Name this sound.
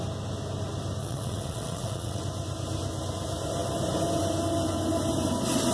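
freight train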